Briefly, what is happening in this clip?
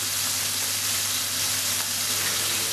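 Squid and sliced onion sizzling in hot oil in a frying pan, a steady frying hiss, with wooden chopsticks stirring and scraping the pan now and then. A low steady hum runs underneath.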